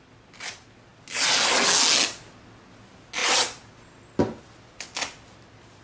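Cloth skirt being torn apart by hand: one long rip of about a second, then a shorter one, followed by a few light knocks and rustles of the fabric on the wooden table.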